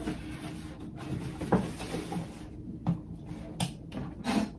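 Fabric storage bins being pushed into the cubbies of a cube shelf: a few light knocks and scuffs as they bump into place.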